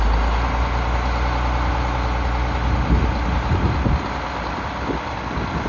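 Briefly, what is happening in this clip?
2013 Case IH Quadtrac 500 tracked tractor running as it drives across a field, a steady heavy diesel rumble with a faint whine from the drive and tracks.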